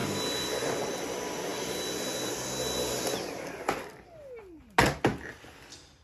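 Dyson V8 cordless stick vacuum running with a steady whine, then shutting off about three seconds in, its motor winding down in a falling whine. Three sharp knocks follow, the loudest about five seconds in.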